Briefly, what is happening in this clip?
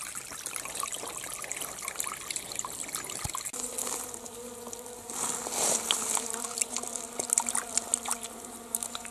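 Water trickling over rock into a small pool.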